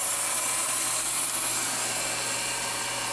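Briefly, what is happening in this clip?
ENCO 9x20 belt-drive bench lathe running steadily in reverse, its belts and change gears giving a steady whine of several tones.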